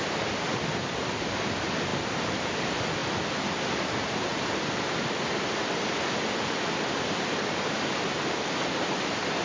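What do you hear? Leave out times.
Small mountain waterfall pouring over rocks into a churning pool: a steady, unbroken rush of falling water.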